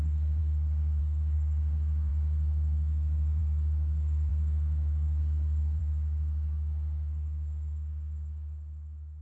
Rhein, Köln Deutz, Germany - ship engine, multiple drone
passenger ship idling at the landing stage, deep engine drone
(Sony PCM D50, DPA4060)